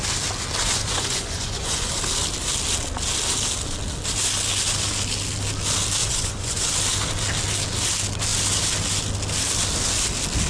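Thin plastic carrier bag crinkling and rustling in the hand, in quick irregular crackles that grow busier from about three and a half seconds in, over a steady low rumble.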